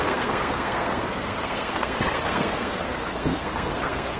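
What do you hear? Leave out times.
Ocean surf.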